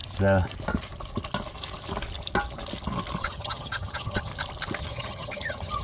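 A wooden stirring stick working through simmering beef stew in an aluminium pot: liquid sloshing, with many sharp clicks, most of them between about three and five seconds in.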